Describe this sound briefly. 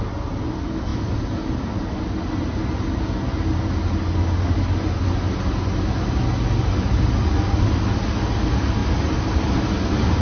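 Supply blower of a Trane self-contained Intellipak, driven by its variable frequency drive, speeding up toward full speed: a steady hum and rush of air that grows gradually louder.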